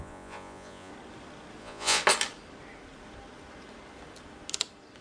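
Small hard clicks and a short clatter of plastic and metal parts as the LCD inverter's power cable connector on the Dell Latitude E6500 screen is handled and plugged in. The loudest rattle comes about two seconds in, with a couple of sharp clicks near the end.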